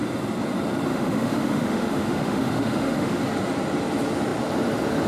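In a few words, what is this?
train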